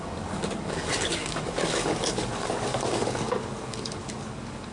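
Plastic packaging crinkling and rustling in the hands as a small accessory is unwrapped. A run of short crackles starts about a second in and lasts a couple of seconds.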